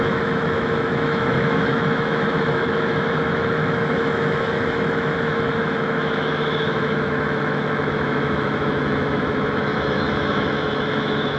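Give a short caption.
Rotax 582 two-stroke twin of a Buckeye powered parachute running steadily.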